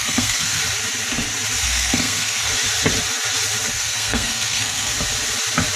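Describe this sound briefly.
Ground turkey, zucchini and red onion sizzling in a hot skillet while being stirred with a wooden spoon: a steady frying hiss.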